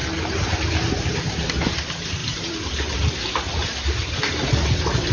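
Steady rush of flowing water, an even hiss with a low rumble under it.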